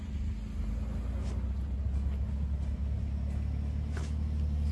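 Car engine running with a steady low rumble that grows slightly louder.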